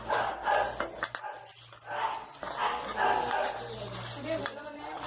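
Raw mango pieces and ground spices sizzling in hot oil in a kadai, with a spoon stirring and knocking against the pan in scattered clicks.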